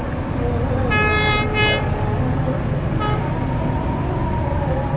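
Diesel locomotive horn sounding two blasts about a second in, the second one shorter, then a brief toot about two seconds later, over a steady low rumble from the approaching train.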